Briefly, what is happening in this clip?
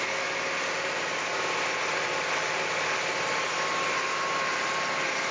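Air-cooled Deutz tractor diesel running steadily under load, heard from the driver's seat while it drives a Fahr small square baler.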